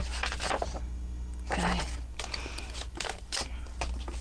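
Paper being cut and handled: a series of sharp clicks with soft rustling between them, the loudest click near the end.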